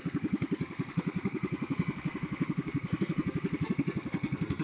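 Loncin small gasoline engine, freshly fitted with a new carburetor, idling steadily at about a dozen firing pulses a second; a good idle while its air-fuel needle may be being tweaked.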